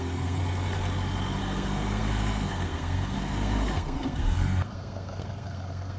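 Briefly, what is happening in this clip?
Off-road pickup truck engine running steadily under light throttle.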